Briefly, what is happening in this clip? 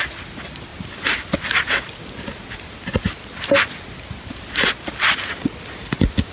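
Steel knife blade scraping and carving a wooden stick in quick, repeated strokes.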